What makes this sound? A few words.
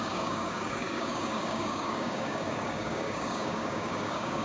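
gas torch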